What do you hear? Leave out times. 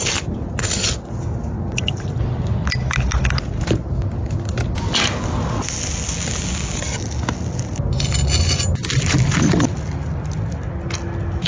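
Metal cooking tools clinking and scraping on a steel grill grate, in a string of sharp clicks.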